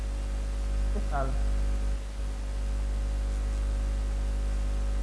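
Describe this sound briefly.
Steady electrical mains hum, low and constant, with a row of fainter steady higher tones over it.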